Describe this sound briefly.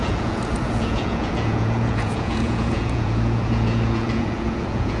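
Meitetsu 2200 series electric train standing at the platform, its onboard equipment giving a steady low hum with a couple of fixed tones that swell and fade.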